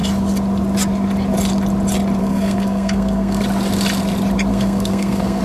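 Close-up chewing of salad, with scattered small clicks of a plastic fork against a takeout container, over a steady low hum.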